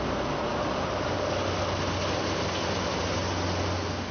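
Forklift engine running steadily, a low drone that eases off near the end.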